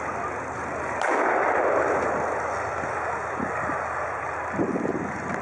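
One loud bang about a second in, trailing off over about a second, over the steady running of a tank's engine and tracks.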